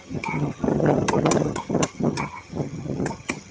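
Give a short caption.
Punches landing on boxing focus mitts: sharp slapping smacks in quick irregular combinations.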